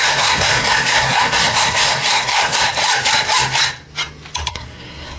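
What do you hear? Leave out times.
Hand hacksaw cutting through a 12-gauge shotgun barrel held in a bench vise, in quick, even back-and-forth strokes of the blade on metal.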